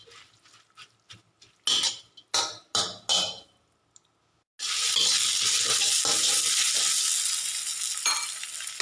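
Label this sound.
stir-frying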